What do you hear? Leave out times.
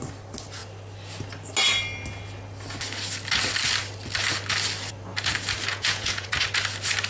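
Hands kneading dough on a sheet of baking paper.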